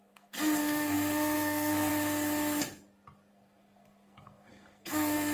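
Electric desoldering gun's vacuum pump running, a steady motor hum with the hiss of sucked air. It runs for about two seconds, stops, then starts again near the end, pulling molten solder off the pins of the RCD snubber diode being removed from the welder's power-supply board.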